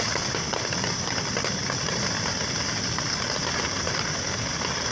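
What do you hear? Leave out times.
Light rain dripping: scattered sharp ticks of drops landing on nearby surfaces over a steady hiss.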